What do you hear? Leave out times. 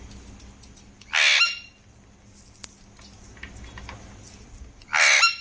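Alexandrine parakeet giving three loud, harsh screeches.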